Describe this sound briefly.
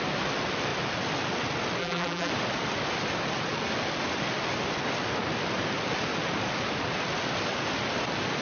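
Airflow rushing over the onboard camera of a Mini Talon FPV plane in flight, a loud even hiss. Late on it abruptly loses its high hiss and turns to a lower rumble with a faint steady whine.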